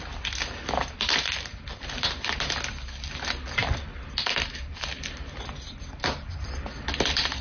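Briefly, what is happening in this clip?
Hands breaking and crushing pieces of dyed gym chalk: an irregular run of dry crunches, snaps and crumbling crackles.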